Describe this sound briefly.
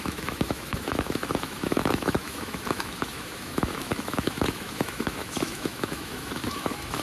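Heavy rain falling steadily, with many sharp, close drops striking nearby surfaces.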